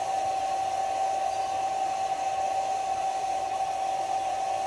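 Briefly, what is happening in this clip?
Hot-air blower running steadily, a constant whine over airy hiss.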